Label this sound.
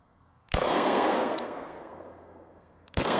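revolver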